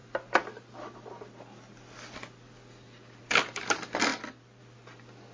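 Handling noise from a metal collector's tin turned in the hand: a couple of light clicks near the start, then a short cluster of clicks and rattles around the middle.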